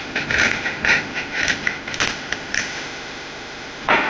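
Hand-twisted spice grinder grinding salt and pepper over a raw chicken breast: a series of faint, short scratchy rasps, about two a second.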